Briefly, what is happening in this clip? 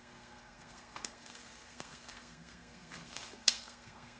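Small brush dabbing and scraping wood glue across wooden boards.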